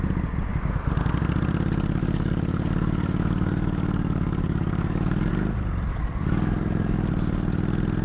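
Kawasaki VN 800's V-twin engine pulling the motorcycle up through the gears. It rises in pitch, drops at a gear change about five and a half seconds in, rises again, and drops once more near the end.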